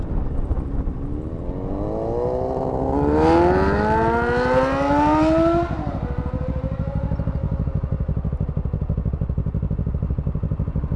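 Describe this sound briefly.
Motorcycle ride heard from on the bike: steady wind rush and engine running throughout.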